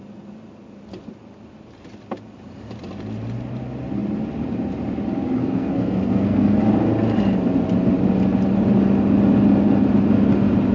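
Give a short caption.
A car pulling away from a stop and accelerating, heard from inside its cabin.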